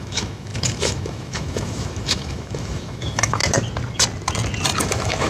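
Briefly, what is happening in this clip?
Sea urchin being eaten: a metal spoon scraping and clicking against the spiny shell and a plastic dish, with chewing, heard as irregular sharp clicks and short crunches.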